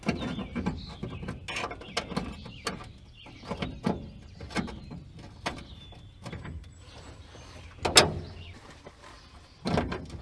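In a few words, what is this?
ratchet wrench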